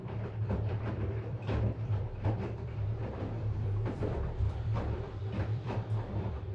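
LG Direct Drive front-loading washing machine in its wash tumble: the drum turns with a steady low motor hum while a small load of wet clothes and water slosh and fall with irregular knocks.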